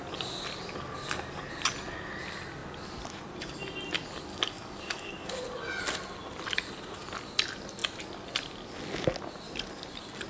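A person chewing a mouthful of rice and fried vegetables eaten by hand, with many small scattered smacking clicks.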